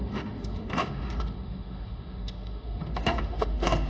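A few light metallic clicks and clinks of hand tools and fasteners against the car's underside, one about a second in and a quick cluster near the end, over a steady low hum.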